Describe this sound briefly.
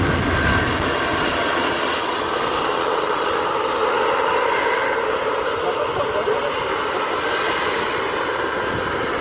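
Radio-controlled scale model helicopter in flight, its motor and rotor giving a steady whine with several held tones over a rushing noise.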